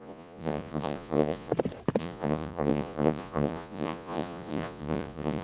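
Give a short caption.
Galloping horse hoofbeats.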